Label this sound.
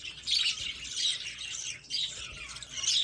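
parakeet chicks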